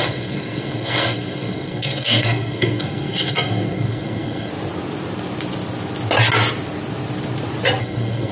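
A metal spatula scraping and clinking against a cast-iron tawa in short strokes, about one and a half, three, six and seven and a half seconds in. Under it an egg paratha sizzles as it fries.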